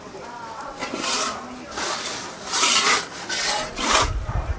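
Metal pizza peel scraping across the floor of a wood-fired oven in several short rasping strokes about a second apart. A low rumble starts near the end.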